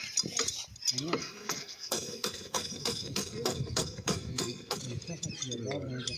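Metal hand tool repeatedly striking the metal wheel hub of a wooden donkey cart: sharp clinks about three a second that stop about four and a half seconds in. The hub is being worked loose to get at the cart's wheel bearing.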